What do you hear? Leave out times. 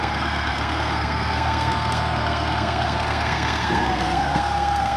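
Russian-built tractor's diesel engine running under changing load as its front blade pushes through brush. The engine note swells and eases, with a whining tone that rises and falls several times.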